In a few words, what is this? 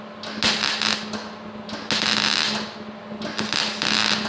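welder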